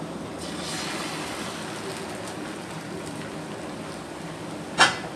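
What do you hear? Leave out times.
Thin rice-and-coconut neer dosa batter cooking on a hot iron tawa with a steady sizzle.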